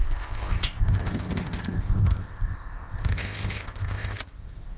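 Wind buffeting the microphone as a loud, uneven low rumble. From about a second in to about four and a half seconds in, short clicks and brief scraping hisses come through, most likely fishing tackle being handled.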